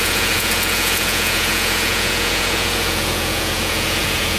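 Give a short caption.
Stick-welding arc crackling and hissing as an electrode runs a bead on a steel pipe joint, over a steady engine drone.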